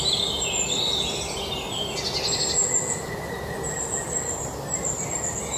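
Birds chirping in short, high calls, with a brief trill about two seconds in, over a faint steady insect tone and low background hiss.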